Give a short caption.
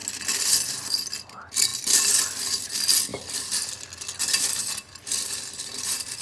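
Loose plastic Lego pieces rattling and clinking against each other and a bowl as a hand rummages through them, searching for parts.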